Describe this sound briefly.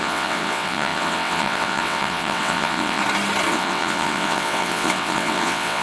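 Wood lathe's electric motor running steadily while a hand-held chisel cuts the spinning wooden spindle. The result is a continuous rough scraping hiss over a steady motor hum.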